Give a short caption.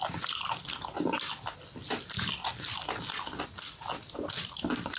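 Close-miked chewing of a mouthful of food: many irregular sharp crunches and wet mouth clicks going on without a break.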